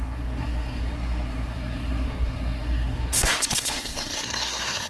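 Steady electrical hum from high-voltage gear on a utility pole. About three and a half seconds in, several sharp cracks within half a second as an electric arc flashes where a red-bellied woodpecker has shorted across the line, then a hiss that cuts off about a second and a half later.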